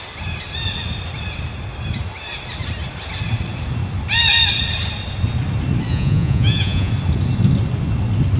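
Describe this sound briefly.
Short high-pitched animal calls, about ten of them at irregular intervals, each a brief clear cry.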